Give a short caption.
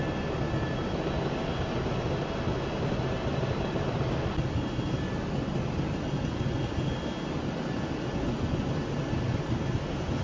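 Tour helicopter in cruising flight heard from inside the cabin: a steady engine-and-rotor drone with faint thin whining tones above it.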